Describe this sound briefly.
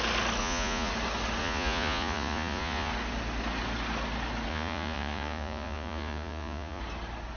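Mercedes-Benz heavy truck with its diesel engine running as the tractor-trailer creeps past at walking pace, a steady low engine hum over tyre and road noise.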